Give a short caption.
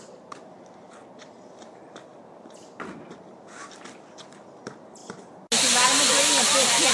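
Water from an overhead fountain curtain falling steadily onto stone paving, a loud, even hiss.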